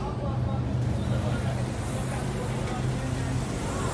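Ikarus 435 articulated bus's diesel engine drone heard from inside the cabin while the bus is moving, a steady low hum.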